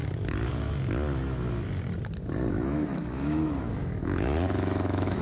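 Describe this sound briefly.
Off-road dirt bike engines revving hard in repeated rising and falling bursts as riders work the bikes over logs. The rider's own bike sounds close, with other bikes revving at the same time.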